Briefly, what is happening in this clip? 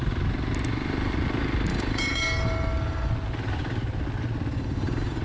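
Motorcycle engine running steadily as the bike rides along a rough dirt trail.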